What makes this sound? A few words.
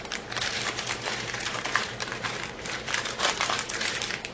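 plastic bag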